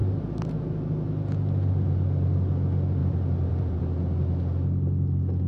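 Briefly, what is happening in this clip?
Bus engine and running gear heard from inside the passenger cabin.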